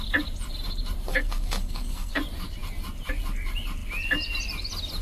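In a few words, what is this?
steam engine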